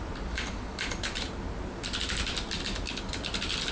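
Typing on a computer keyboard: a few separate keystrokes, then a quick run of keystrokes in the second half.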